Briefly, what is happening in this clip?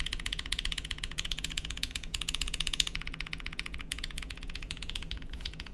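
Fast typing on a custom mechanical keyboard with Gateron CJ linear switches, an aluminum plate and GMK keycaps.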